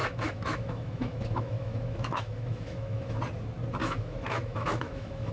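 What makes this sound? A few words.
knife peeling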